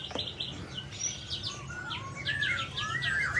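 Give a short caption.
Caged songbirds chirping and singing.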